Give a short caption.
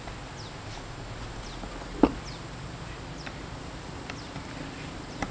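Scattered light clicks and knocks of tools and small parts being handled.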